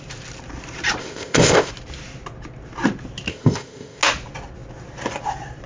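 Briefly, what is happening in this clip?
Utility knife cutting open a sealed cardboard trading-card box, with scattered knocks, scrapes and clicks as the box is handled.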